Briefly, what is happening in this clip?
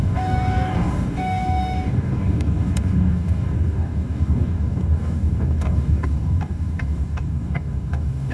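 Engine and road rumble inside a shuttle van driving through city streets.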